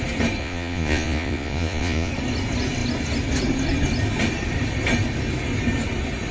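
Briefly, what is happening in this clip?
LHB passenger coaches of an Indian train rolling past on the rails: a steady rumble of wheels on track.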